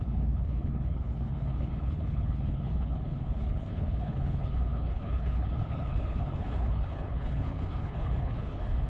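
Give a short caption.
Steady low rumble of idling diesel semi-truck engines, with a murmur of voices.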